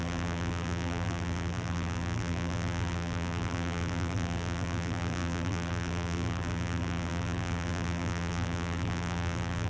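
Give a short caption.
Piper Turbo Saratoga's engine and propeller in steady level flight: an even, unchanging drone with a strong low hum under a broad rushing noise.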